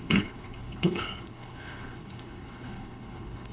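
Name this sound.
throat clearing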